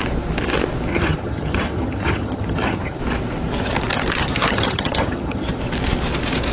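Foil potato chip bag crinkling and chips rattling as a hand reaches in and rummages, with the loudest crackling about four to five seconds in.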